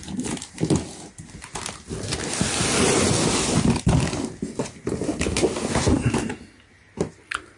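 Large cardboard box being handled and turned over on carpet: cardboard scraping and rubbing with several dull thumps, then much quieter after about six and a half seconds apart from a few light clicks.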